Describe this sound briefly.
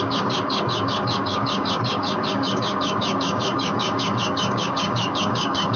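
Laser engraver's stepper-driven head rastering back and forth while engraving.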